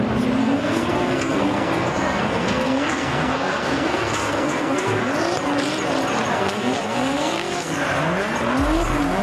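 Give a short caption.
Drift cars sliding sideways.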